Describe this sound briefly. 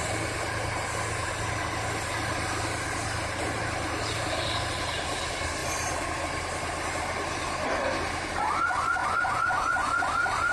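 Heavy machinery runs with a steady low engine hum.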